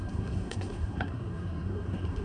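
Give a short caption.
A few light clicks and taps of a plastic bottle being picked up and turned in the hand, over a steady low background hum.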